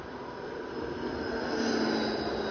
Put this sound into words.
Sound effects > Vehicles
Tram sound
15, city, iPhone, light, mics, Pro, rain, Tram